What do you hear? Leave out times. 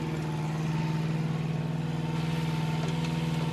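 Hanix mini excavator's engine running steadily as the machine digs, with a few sharp knocks from the working arm and bucket standing out now and then.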